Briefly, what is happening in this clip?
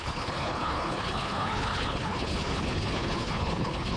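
Electric dirt bike being ridden on a trail: the electric motor's whine rises and falls in pitch with the throttle several times, over a steady low rumble of wind and riding noise.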